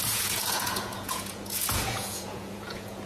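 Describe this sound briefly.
Aluminium foil tray crinkling under fingers in a few short bursts.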